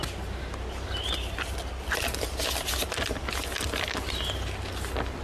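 Footsteps: a run of light, irregular steps at roughly three a second, starting about two seconds in.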